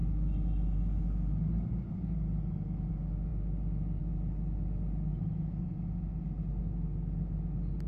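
Heavy diesel engine of a rotary piling-rig setup running steadily, a low even drone.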